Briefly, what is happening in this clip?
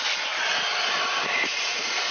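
Optima Steamer hand tool hissing steadily as its head is worked in strokes across a cloth car seat.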